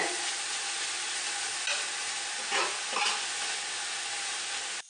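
Shredded cabbage and carrot sizzling in oil in a large aluminium pot, stirred with a spatula that scrapes the pot a few times about two to three seconds in. The sizzling cuts off suddenly near the end.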